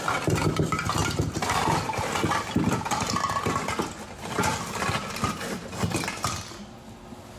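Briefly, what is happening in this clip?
Christmas ball ornaments being handled and set into an evergreen wreath, knocking and clinking against one another in irregular clicks over a rustle of evergreen branches.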